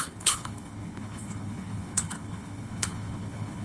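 .223 cartridges being pressed one at a time into an AR-15 magazine, each round clicking sharply as it snaps in under the feed lips, a few separate clicks spaced irregularly.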